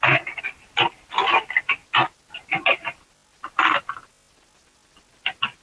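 A run of short, irregular clicks and taps, about fifteen of them in quick uneven succession, falling quiet for about a second before two more near the end.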